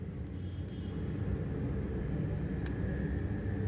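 Steady low rumble of vehicle noise. A thin steady high tone comes in about halfway through, and a single light click sounds near the three-second mark.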